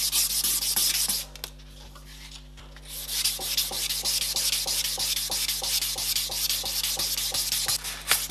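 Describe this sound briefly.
A belt grinder runs with a knife blade held against the belt.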